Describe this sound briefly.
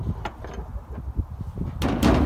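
Wooden dog box on a trailer being shut on a greyhound.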